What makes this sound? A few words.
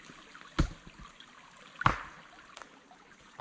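stones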